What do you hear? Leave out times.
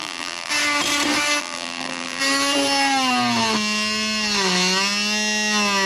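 Corded oscillating multi-tool cutting through a tab on a radiator fan shroud. Its motor whine sags in pitch and recovers again and again as the blade bites and eases off under load.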